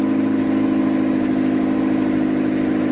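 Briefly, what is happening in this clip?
Turbocharged Honda D16 four-cylinder engine in a Civic cold-started.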